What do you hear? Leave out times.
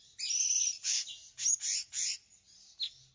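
Caged cucak cungkok, a leafbird, singing in a rough, dense string of harsh chattering calls and whistled notes.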